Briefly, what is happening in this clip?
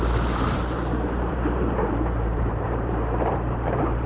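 Muddy water rushing and churning through a hand-made breach in a beaver dam as the pond drains.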